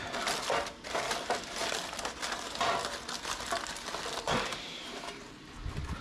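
Aluminium foil crinkling as it is pulled off a tray and crushed by hand into a ball, with sharp crackles at the start and again about 3 and 4.3 seconds in, easing off near the end.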